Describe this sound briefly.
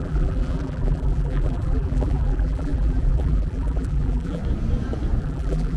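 City street ambience: a steady rumble of road traffic with the voices of passersby in the crowd.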